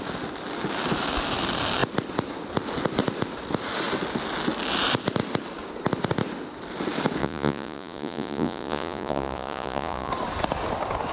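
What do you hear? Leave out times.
Fireworks going off in quick succession.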